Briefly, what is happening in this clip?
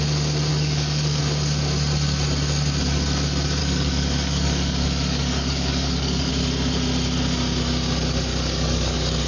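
A motor tricycle's small motorcycle engine struggling as it carries the rider along: a loud, steady drone that barely changes in pitch.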